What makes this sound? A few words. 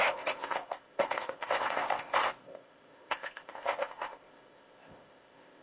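metal tools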